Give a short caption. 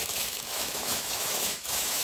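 Thin plastic carrier bag rustling and crinkling as a cardboard pizza box is pulled out of it.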